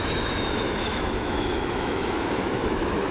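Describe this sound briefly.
McDonnell Douglas MD-82 airliner on landing approach, its two rear-mounted Pratt & Whitney JT8D-200-series turbofan engines running with a deep jet rumble and a high whine.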